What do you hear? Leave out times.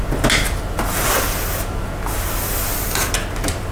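Handling noises on a stainless-steel worktable.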